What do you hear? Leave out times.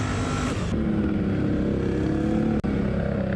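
Engine of a CFMOTO ATV on Camso snow tracks running steadily under load while riding through snow.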